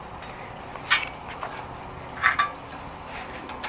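A handful of sharp, light clicks and taps from small metal parts being handled during brake hardware assembly, spread irregularly, the loudest about a second in and again about two and a half seconds in.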